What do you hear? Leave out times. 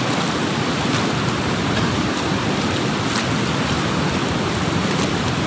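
Steady rush of a fast-flowing river mixed with wind, with a few faint clicks.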